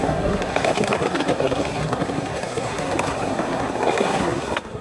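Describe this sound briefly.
Skateboard wheels rolling loudly over concrete and asphalt, with sharp clacks of the board popping and landing tricks scattered through. The rolling cuts off and starts again several times.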